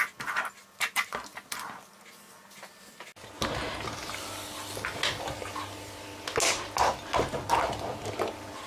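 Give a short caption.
Wire whisk working through thick, stretchy homemade kaşar-style cheese mixture in an enamelled pot, clicking and scraping against the pot's sides.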